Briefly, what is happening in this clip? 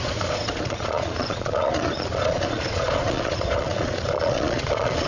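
A steel spoon stirring and scraping a steel pan of boiling milk over a wood fire, with irregular clicks and scrapes. Faint high chirps repeat in the background.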